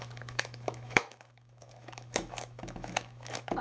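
Plastic shrink wrap on a Topps Heritage baseball blaster box crinkling and crackling in the hands, with a sharp click about a second in and a short lull after it.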